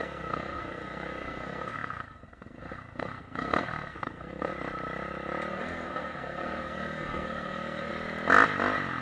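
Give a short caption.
Dirt bike engine running and revving as it is ridden over rough ground, the pitch rising and falling with the throttle, with clatter from the bike jolting over bumps.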